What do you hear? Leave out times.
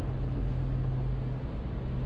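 City street traffic: motor vehicle engines running close by, with a steady low engine hum that comes and goes over a constant roar of road noise.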